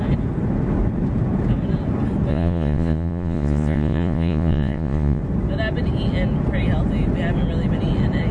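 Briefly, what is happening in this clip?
Steady road and engine noise inside a moving car's cabin, with a woman's voice talking over it now and then.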